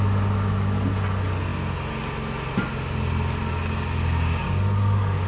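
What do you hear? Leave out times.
A steady low hum that steps up and down in level a few times, over faint sizzling of meat cooking on a gas grill.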